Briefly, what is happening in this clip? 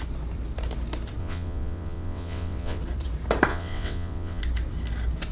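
Scattered light clicks and rustles of trading cards being handled.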